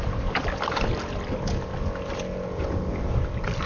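Wind buffeting the microphone on a small open boat at sea, a steady low rumble, with a few light knocks about a second apart.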